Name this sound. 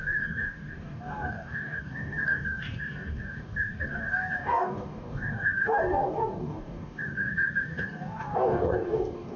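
dog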